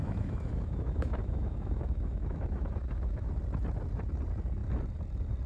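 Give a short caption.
Steady low rumble of a moving vehicle, engine and road noise.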